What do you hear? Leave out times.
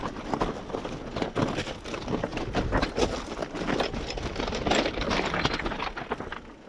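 Footsteps crunching on gravel and loose rock, an uneven run of crunches and clicks.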